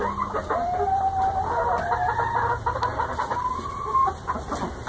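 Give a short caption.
Mixed backyard flock of laying hens clucking and calling.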